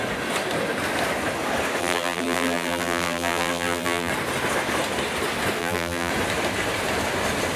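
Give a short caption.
A freight train's boxcars and gondola rolling past close by: a steady rumble of steel wheels on rail, thick with rapid clicks as the wheels pass over the rail joints.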